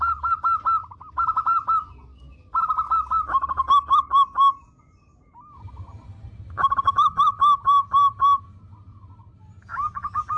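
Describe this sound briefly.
Local zebra dove (perkutut) cooing.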